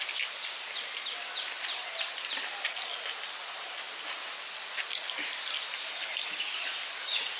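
Eating by hand: soft chewing and sharp lip-smack clicks, with fingers working rice on a metal plate, over a steady outdoor hiss.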